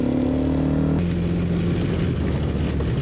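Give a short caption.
Small single-cylinder engines of a 125cc mini jeep and a 200cc ATV working hard up a steep dirt hill.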